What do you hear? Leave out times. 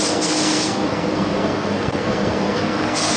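Gravity-feed paint spray gun hissing as it sprays etching primer.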